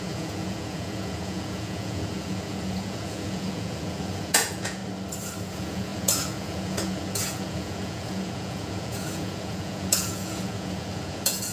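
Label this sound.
spoon and pan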